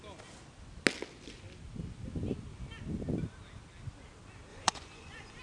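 A pitched baseball smacking into a catcher's leather mitt with a sharp pop about half a second in, followed near the end by a second sharp crack of the same kind.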